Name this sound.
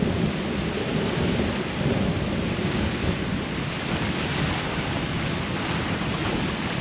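wind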